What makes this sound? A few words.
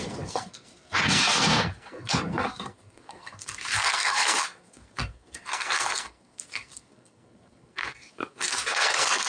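shrink wrap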